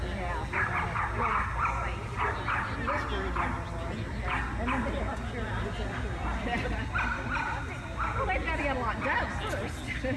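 A dog barking in short, high yips, in several bursts: a busy run about half a second in, a few single barks in the middle, and another run near the end.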